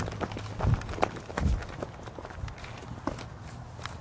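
Footsteps and bumps from a handheld camera being carried in the dark: a few heavy thumps in the first two seconds, then lighter, scattered clicks.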